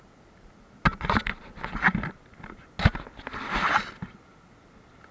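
Close contact noise on the camera's housing: two sharp knocks about two seconds apart, each followed by about a second of crunching and scraping, over a faint, muffled background.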